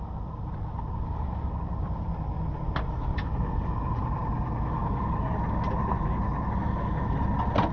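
Steady low rumble aboard a small fishing boat, with a faint steady whine above it. A few light clicks come about two and a half seconds in, and a cluster of knocks and clatters follows near the end.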